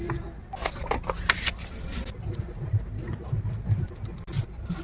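Stiff craft paper rustling and crinkling as it is folded and pressed by hand, busiest about one to two seconds in, then a few separate short snips of small scissors cutting paper.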